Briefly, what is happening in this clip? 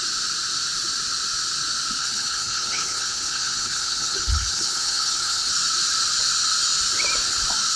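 Steady chorus of insects droning on a couple of fixed pitches.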